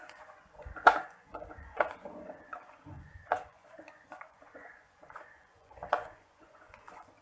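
Spice-coated raw green mango slices being mixed by hand in a ceramic dish: soft squishing and rubbing, with a few sharper knocks of pieces against the dish.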